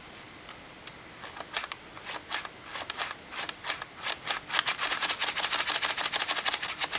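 Folded paper of an origami flapping bird crackling as its tail is pulled and its wings flap: sharp papery ticks that come faster and louder, building to a quick run of several a second that stops suddenly near the end.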